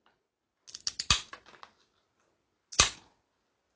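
Wheeled mosaic glass nippers cutting small bits off a glass tile: a quick run of small cracks and clicks about a second in, then a single sharp snap near the end.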